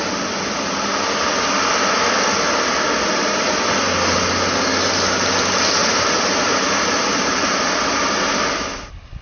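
Komatsu PC200 hydraulic excavator running close by, a steady engine hum under a strong hiss. It cuts off abruptly about eight and a half seconds in, leaving only faint outdoor sound.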